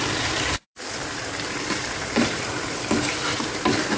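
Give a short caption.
Spiced seasoning paste frying in a wok, a steady sizzle, with scattered soft knocks as pieces of white snapper are set into the pan.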